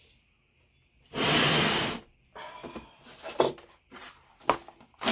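Handling noise as a cast-iron intake manifold is shifted on a workbench: a loud scraping rustle lasting just under a second, then a run of knocks and clicks, two of them sharp, as the manifold is set up on its stand.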